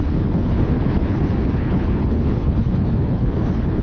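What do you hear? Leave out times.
Car driving along: a steady low rumble of road and wind noise with a lighter hiss that swells gently now and then.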